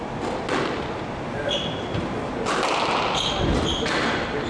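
Squash rally: three sharp cracks of racket on ball and ball off the wall, with short high squeaks of court shoes on the wooden floor between them.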